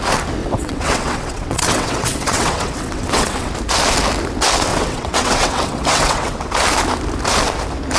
Court-St.-Étienne, Belgique - Walking in the dead leaves
Walking in the dead leaves, in a beautiful autumn forest.